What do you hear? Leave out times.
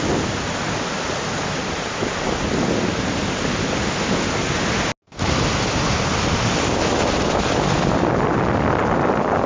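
Sea surf breaking over rocks, with wind buffeting the microphone.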